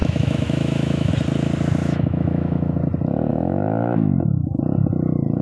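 Trail motorcycle engine revving up and down repeatedly under load as the bike climbs a steep, muddy slope. A loud hiss runs with it for the first two seconds, then stops.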